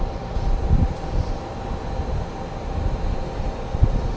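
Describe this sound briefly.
Hands fitting a chrome single-lever shower handle onto its valve stem: a low handling rumble.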